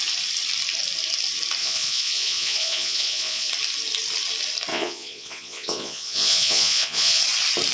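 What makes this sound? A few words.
frying onions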